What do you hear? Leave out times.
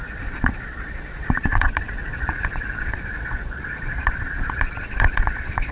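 A bicycle rolling over a paved path: irregular sharp clicks and knocks as the bike and the action camera on it rattle over bumps, over a steady high-pitched hum.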